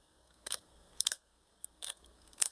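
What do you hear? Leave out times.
Metal toy cap-gun revolver clicking as it is cocked and dry-fired, about twenty sharp clicks at uneven intervals. The cap-holding cylinder doesn't work, so no caps go off.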